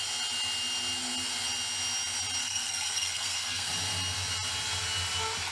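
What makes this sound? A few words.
power saw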